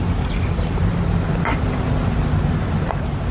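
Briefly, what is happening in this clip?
A cleaver chopping fresh green peppercorn sprigs on a wooden chopping board.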